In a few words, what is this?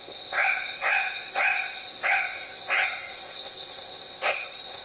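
sugar glider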